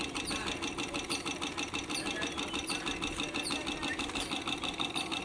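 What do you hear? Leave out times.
Mini Stirling engine running steadily, its linkage clattering in a rapid, even rhythm that makes it a bit noisy.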